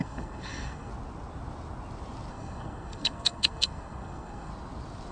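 A bird giving a quick run of short, high chirps a little over three seconds in, lasting under a second, over a quiet outdoor background.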